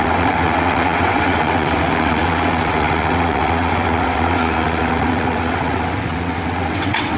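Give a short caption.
Hydraulic excavator's diesel engine running steadily under load while it loads broken rock into a dump truck, with rocks knocking against the bucket and the steel truck bed.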